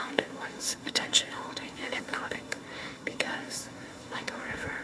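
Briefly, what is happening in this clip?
A person whispering, reading a book passage aloud in a slow, even voice, with small sharp clicks scattered through it.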